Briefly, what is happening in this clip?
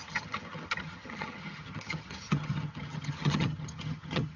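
Irregular plastic clicks, knocks and scrapes as an Android head unit is worked into the radio opening of a Ford Mondeo mk4's dashboard.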